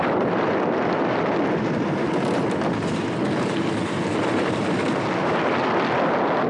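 Wind rushing over the camera microphone together with the rumble of a gravity racer's small hard tyres rolling fast down rough asphalt, a steady noise with no engine in it.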